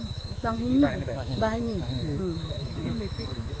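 A woman talking, with night insects chirping in a steady high tone behind her voice.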